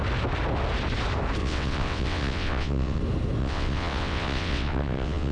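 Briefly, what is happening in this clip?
Wind buffeting the microphone of a sport motorcycle at highway speed: a steady low rumble of wind, road and engine noise.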